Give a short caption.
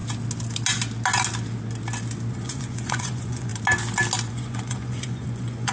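Hands packing brown sugar onto a ham: irregular light taps, scrapes and rustles over a low steady hum.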